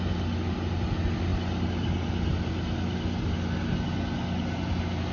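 1994 Toyota Land Cruiser 80 series engine idling steadily.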